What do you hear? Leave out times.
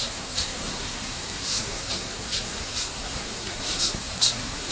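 Gray marker drawn over paper in short, quick strokes: a dozen or so soft scratches at irregular intervals as lines are sketched in.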